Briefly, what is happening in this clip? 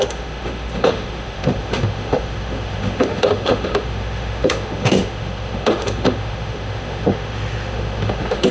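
A small metal wrench clicking and tapping on the collet nut of an RC boat's motor coupler as the collet is tightened: scattered sharp, irregular clicks.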